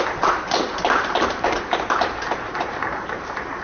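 Applause from a small group of people, thinning out and fading away over the first three seconds.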